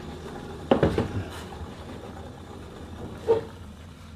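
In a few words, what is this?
cooking pot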